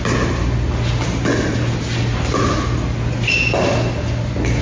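Pickleball rally: paddles striking the hollow plastic ball, five sharp pops a little over a second apart, some with a short ringing tone. A steady low hum runs underneath.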